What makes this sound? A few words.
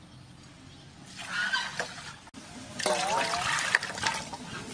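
pouring water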